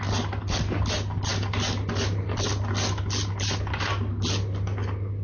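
Hand ratchet clicking at about four clicks a second as it backs stainless steel bolts out of the plastic Kinetico softener valve body. The clicking stops about four and a half seconds in, with one last click near the end.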